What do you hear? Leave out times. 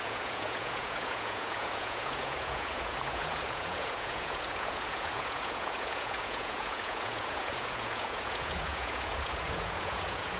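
Steady low road and engine rumble inside a moving car.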